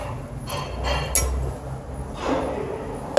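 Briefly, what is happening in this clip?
Metal clinks and knocks from a steel front brake caliper bracket being handled.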